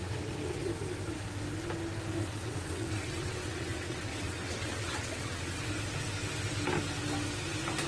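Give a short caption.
Diced potatoes and vegetables sizzling in a wok while a spatula stirs them, with scattered clicks of the spatula against the pan.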